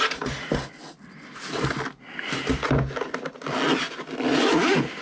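Hands handling the grey fabric-covered hard-shell DJI Mavic Mini carrying case on a wooden desk: irregular scraping and rubbing of fabric against wood, with a few small knocks.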